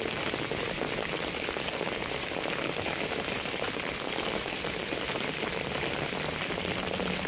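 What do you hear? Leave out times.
Steady rain falling on a surface: a continuous hiss with many individual drops ticking.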